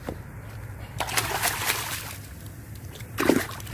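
Water sloshing and splashing, with a rushing splash a little over a second in and a louder, duller splash or thump about three and a half seconds in, over a steady low hum.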